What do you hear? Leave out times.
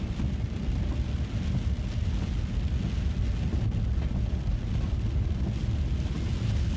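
Cab of a VW T4 campervan driving on a wet road in rain: a steady low engine and road rumble with the hiss of tyres on wet tarmac and rain on the windscreen.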